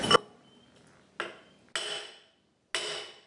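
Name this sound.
hammer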